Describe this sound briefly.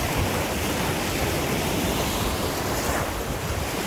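Sea waves breaking and washing over a rocky shoreline.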